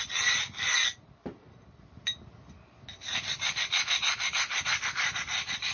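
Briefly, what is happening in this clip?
Hand abrader scraped quickly back and forth along the edge of a cherry quartz slab, grinding the sharp edges down. The high gritty strokes come in several runs with short pauses.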